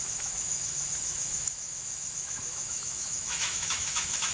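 Insect chorus: a steady, high-pitched trill with fast even pulsing. About three and a half seconds in there is a short run of rapid clicks.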